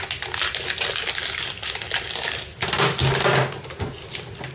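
Thin clear plastic bag crinkling as hands pick it open and take out a set of wired in-ear headphones. The crinkling thins out and quietens in the last second.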